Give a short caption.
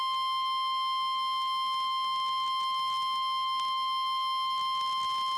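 Emergency Alert System attention signal.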